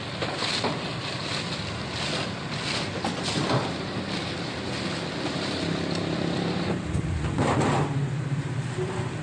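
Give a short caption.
Plastic wrapping crinkling and a few light knocks as an electric demolition hammer is unpacked and handled, over a steady low background hum.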